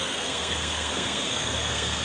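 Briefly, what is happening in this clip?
Steady rush of a waterfall and flowing river water.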